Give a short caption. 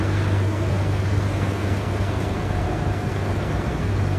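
Sugar mill machinery running: a loud, steady industrial din over a low hum.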